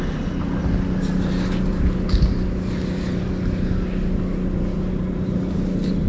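A steady low machine hum with a constant pitch and overtones, like a motor or pump running. A few faint light clicks sound over it.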